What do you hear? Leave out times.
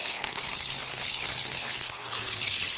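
Angle grinder grinding and sanding the coped end of a steel tube clamped in a vise, dressing the cope to fit.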